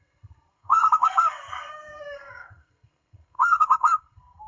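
Zebra dove (perkutut) cooing: two phrases, each a quick run of about five rolling notes, the first trailing off into a longer falling note.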